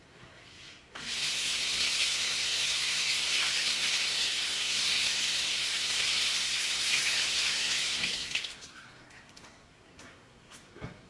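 Kitchen tap running, with water falling onto hands being rinsed in the sink. It is turned on about one and a half seconds in and shut off about eight and a half seconds in, followed by a few light knocks.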